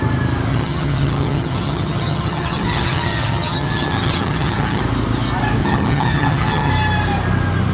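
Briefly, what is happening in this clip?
Roosters crowing again and again, with small birds chirping and a steady low hum underneath.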